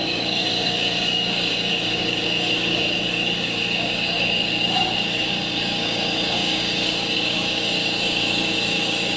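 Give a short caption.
CW-1020 automatic CNC wood lathe running and cutting a spinning wooden blank.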